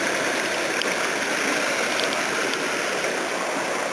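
Shallow rocky creek water running steadily over stones.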